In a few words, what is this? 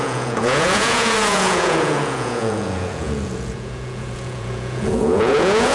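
car engine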